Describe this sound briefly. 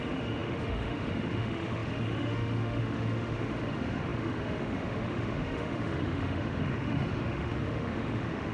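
Inside a moving R160B subway car: steady running noise of the wheels on the rails.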